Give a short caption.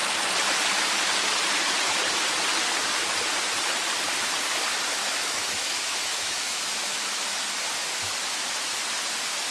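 Mountain stream rushing over rocks.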